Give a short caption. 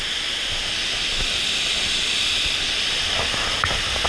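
Steady rush of a mountain stream running over rock.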